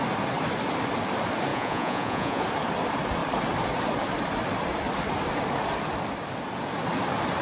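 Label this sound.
river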